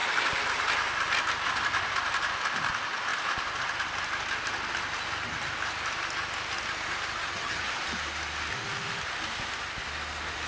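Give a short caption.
Battery-powered Plarail toy train running on plastic track.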